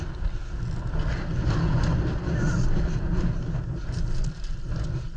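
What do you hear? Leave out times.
Mountain bike descending a rough trail, heard from a GoPro on the ride: steady rushing wind and tyre noise, dotted with frequent small knocks and rattles from the bike.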